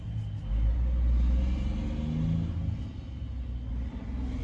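Road traffic passing: a low engine rumble from passing vehicles, swelling about half a second in, with the engine pitch shifting as they go by.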